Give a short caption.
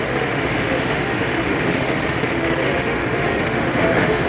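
A 212cc Predator single-cylinder small engine running on a homemade belt-drive buggy.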